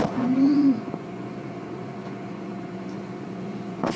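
Car wash machinery running with a steady hum. There is a sharp click just after the start and another near the end, and a short low wavering tone follows the first click.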